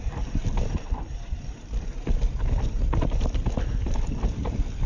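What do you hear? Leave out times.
Mountain bike riding down a rocky dirt singletrack: tyres roll over dirt and loose stones, and the bike rattles with many quick sharp knocks over a low wind rumble on the microphone.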